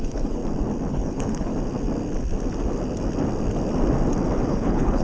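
Wind buffeting a GoPro's microphone over the steady rumble of mountain bike tyres rolling fast on a dirt and gravel track, with a few faint clicks of grit.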